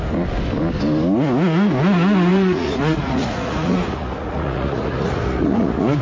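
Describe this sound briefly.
Yamaha YZ125 two-stroke single-cylinder engine heard onboard under race throttle.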